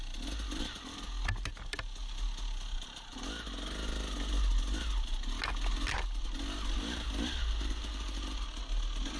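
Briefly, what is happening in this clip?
Dirt bike engine running and revving up and down as the bike picks its way along a narrow trail, with a number of sharp knocks and slaps scattered through.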